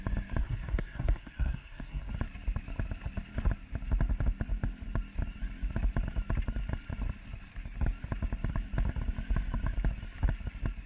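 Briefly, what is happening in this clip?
Motorcycle riding over a loose gravel and rock track.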